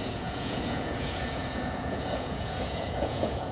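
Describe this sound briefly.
Three-car KiHa 189 series diesel limited express train (Hamakaze) passing, its wheels clacking over the rail joints.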